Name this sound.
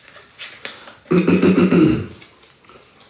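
drinking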